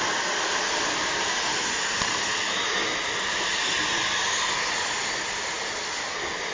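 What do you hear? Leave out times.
Steady, loud hiss of steam escaping from a rebuilt Bulleid Battle of Britain class steam locomotive, slowly growing louder.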